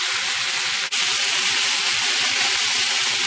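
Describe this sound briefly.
Pork ribs frying in oil in a pan.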